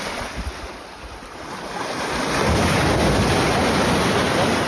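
Sea surf washing in over a rocky, weed-covered shore, swelling about two seconds in and easing off again, with wind on the microphone.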